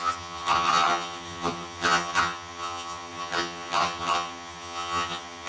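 Flat metal blade prying small ceramic chip capacitors off a circuit board: a dozen or so sharp clicks and ticks at irregular intervals as the chips snap loose.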